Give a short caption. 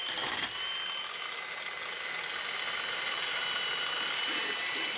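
Slow-speed grinder with a diamond wheel grinding concrete, running with a steady high whine.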